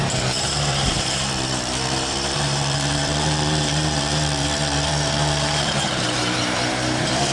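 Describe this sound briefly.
Gas stick edger's small engine running near full throttle as its blade cuts grass along a concrete edge.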